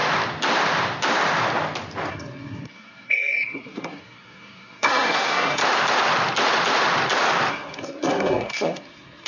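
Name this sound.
pistol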